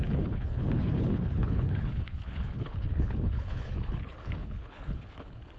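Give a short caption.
Wind buffeting the microphone of a camera on a mountain bike in motion, a heavy gusting rumble, with scattered clicks and rattles from the bike over the ground.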